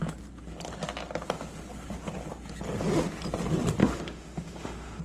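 Close handling noise: rustling and scraping with small clicks and knocks as things are moved about, busiest and loudest around two and a half to three and a half seconds in, with one sharper knock near the end of that stretch.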